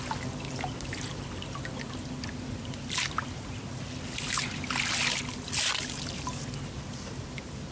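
Shallow muddy water splashing and dripping as a wet cast net is lifted and gathered by hand, with a few louder splashes between about three and six seconds in. A steady low hum runs underneath.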